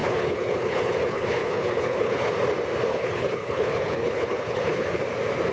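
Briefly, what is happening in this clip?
An express train's passenger coaches run past at about 110 km/h behind a WAM-4 electric locomotive, with a steady rattling rumble of wheels on rail.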